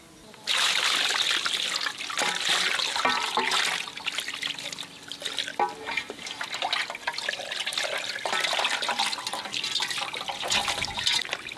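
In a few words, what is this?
water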